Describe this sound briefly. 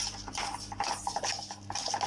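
A metal spoon mixing a thick spice paste in a stainless steel bowl: rapid clinks and scrapes of the spoon against the steel.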